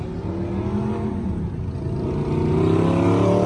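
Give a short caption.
Two performance cars accelerating hard away down a road one after the other, engines revving through the gears.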